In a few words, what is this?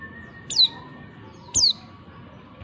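white-eye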